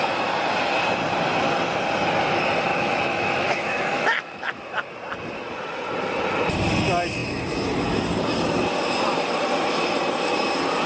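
Steady whine of jet aircraft engines running on the apron: a rushing noise with high steady tones over it, dipping briefly twice about four seconds in.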